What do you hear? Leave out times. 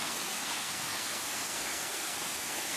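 A tall waterfall plunging into its pool: a steady rush of falling water, running strongly after a week of heavy rain.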